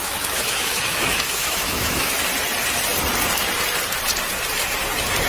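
Heavy rain and hail pouring down steadily, an even dense hiss with a low rumble underneath.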